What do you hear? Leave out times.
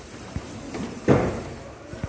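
Small wheeled robot driving and turning on the arena floor: a few sharp clicks and knocks with intermittent bursts of hissy motor and wheel noise.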